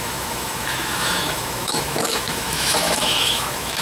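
Plastic model-kit parts being handled: light rustling and clicking, with two sharper clicks close together about two seconds in, then quiet room tone.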